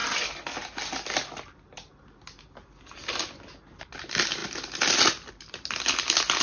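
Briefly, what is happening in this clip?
Hands unboxing a cardboard blind box and its foil bag.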